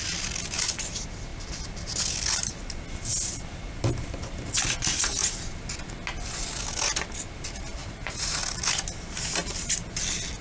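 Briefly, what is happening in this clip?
Scissors cutting down columns of a paper sheet.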